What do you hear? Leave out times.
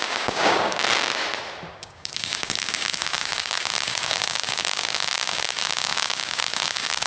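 Consumer fireworks going off. First come several separate crackling bursts.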